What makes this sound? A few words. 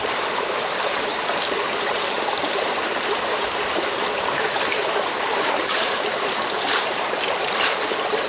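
stream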